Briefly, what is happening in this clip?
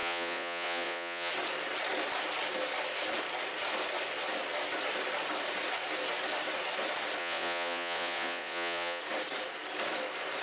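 Motorized boosters of Hot Wheels Criss Cross Crash track sets whirring steadily, with die-cast cars clattering through the plastic loops and knocking together in the crash zones: constant rapid clicking and clacking over the motor hum.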